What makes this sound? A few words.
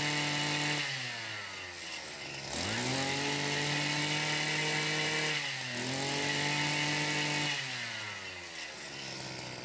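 tiller engine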